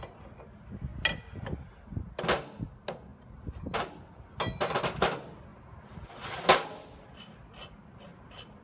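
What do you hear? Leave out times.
Metal knocks and clanks from a steel wrench and the steel parts of a rod rotator as its actuator body is worked loose and taken off.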